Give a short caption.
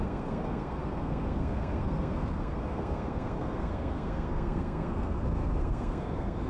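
Steady wind noise on the microphone with a low rumble underneath.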